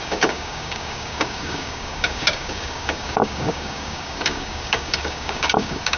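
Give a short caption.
Irregular clicks and light taps of hand work on a breaker panel, with a new circuit breaker and hand tools being handled.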